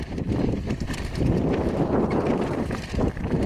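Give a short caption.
Downhill mountain bike rolling fast over a loose gravel and dirt trail: the tyres crunch over stones, with a constant clatter of small knocks and rattles from the bike.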